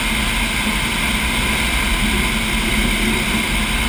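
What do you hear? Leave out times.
Steady rush of air over a glider's canopy in flight, heard from inside the cockpit.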